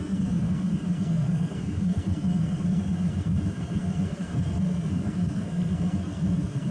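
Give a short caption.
Steady drone of shipboard machinery: a loud, even low hum with faint steady whines above it, unchanged throughout.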